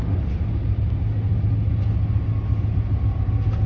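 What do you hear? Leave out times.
Inside an ETR 104 'Pop' electric multiple unit running at speed: a steady low rumble with a faint, high, steady whine.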